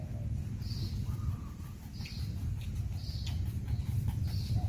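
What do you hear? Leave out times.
Porcupine chewing fruit.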